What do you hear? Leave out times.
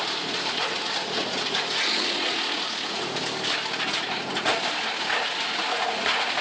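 Electric-motor-driven industrial wood chipper (Kenobi 500EB) running and chipping wood, a dense steady crackle and rattle of chips over the steady hum of the motor and conveyors.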